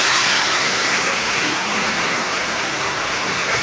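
Cod fillets frying in hot oil in an electric deep fryer: a steady sizzle that grows a little fainter as it goes on.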